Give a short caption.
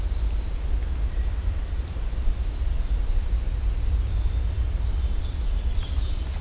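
Wild birds singing in woodland.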